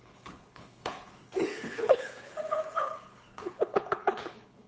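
A person laughing in several bursts, ending in a quick run of short 'ha' pulses a bit before the end.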